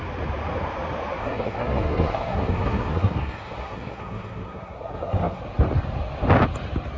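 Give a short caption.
Wind buffeting a phone microphone in uneven gusts, a low rumbling rush over a steady outdoor noise.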